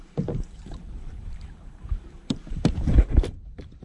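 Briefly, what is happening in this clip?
Water and gear sounds on a fishing kayak at sea: irregular knocks and clicks against the hull over a low rumble of water and wind.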